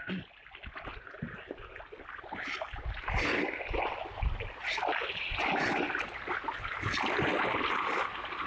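Pond fish splashing and churning at the surface in a feeding rush as pelleted feed is scattered onto the water, mixed with the scrape and rattle of feed pellets being scooped with a plate in a wooden boat. The splashing surges about three seconds in and again near the end.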